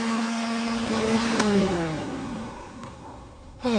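Vacuum cleaner motor running with a steady whine, then switched off with a click about one and a half seconds in, its pitch falling as the motor spins down and fades.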